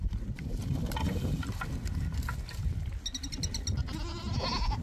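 A goat bleating, one wavering call about four seconds in, just after a quick run of high chirps.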